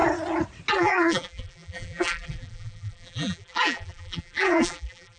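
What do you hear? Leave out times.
Small puppy giving a string of short barks mixed with growls, irregularly spaced, as it challenges its own reflection in a mirror.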